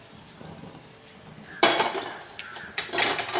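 Leftover frying oil tipped from a metal pan into an aluminium pressure cooker: a light trickle, then two loud, noisy bursts of metal cookware clattering and scraping, about two and three seconds in.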